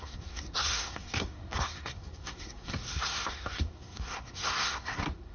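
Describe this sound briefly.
Paper sticker sheets being handled and sorted by hand: irregular rustling and sliding as sheets are picked up, shuffled through and laid onto stacks, with light taps and flicks as the paper edges meet.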